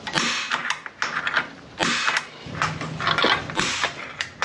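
Spring-loaded automatic center punch snapping three times against a solar panel's aluminum frame, marking hole locations for drilling, with fainter clicks and taps between the snaps.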